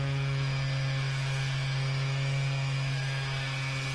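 Makita random orbital sander running steadily with a constant hum, sanding cured epoxy filler on an aluminium rudder bearing housing.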